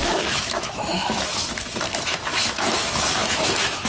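Paper rustling and shuffling as sheets and folders are leafed through in a box, with irregular short scrapes and taps.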